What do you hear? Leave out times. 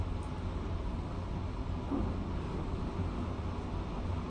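Demolition excavator's diesel engine running steadily, a low rumble heard through an office window, with a few faint knocks from the work on the concrete.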